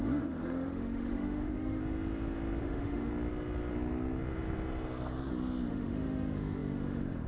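Husqvarna FE 501's single-cylinder four-stroke engine through an FMF full exhaust, revved up sharply to lift the front wheel, then held at a steady pitch on the throttle through a second-gear wheelie. Late on the revs dip briefly and pick up again.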